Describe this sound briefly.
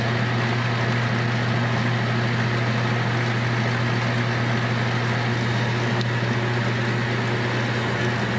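Summit metal lathe running while turning down a steel bar: a steady motor hum under cutting noise.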